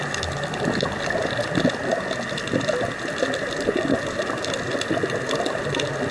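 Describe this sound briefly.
Underwater ambience picked up through a camera's underwater housing.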